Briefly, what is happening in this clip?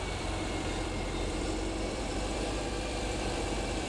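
Fendt tractor's diesel engine running as the tractor drives past, with a steady low rumble and a high whine above it. The engine note wavers.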